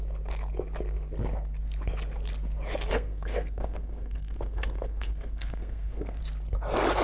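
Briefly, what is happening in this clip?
Close-miked eating sounds: wet chewing, bites and crunching.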